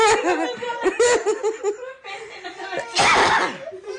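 Women laughing hard, with rapid repeated peals in the first second or so and more laughter after. Near the end comes a loud breathy burst.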